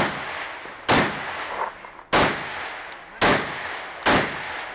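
Semi-automatic AR-style rifle fired five times at close range, at uneven intervals of about a second, each shot followed by a short echoing decay.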